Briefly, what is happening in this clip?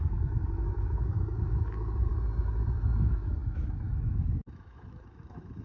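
JCB 3DX backhoe loader's diesel engine running under load with a steady low rumble.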